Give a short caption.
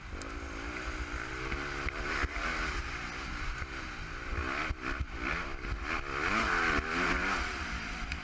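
Motocross bike engine heard from on board at race pace, revving up and dropping back again and again as the rider opens and closes the throttle and changes gear.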